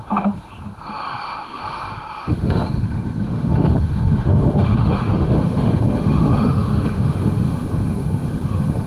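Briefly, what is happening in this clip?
Mountain-bike tyres rumbling over rough, cracked asphalt with wind buffeting the microphone.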